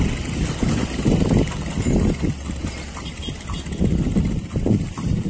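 Low, uneven rumbling of wind buffeting the microphone, ending with a single sharp shot from the hunter's gun, fired at the pigeons on the rooftop.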